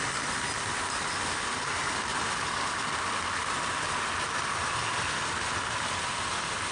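Hornby 00 gauge West Country class model steam locomotive and its coaches running past on the track, a steady mechanical running and rolling sound that builds toward the middle and fades near the end.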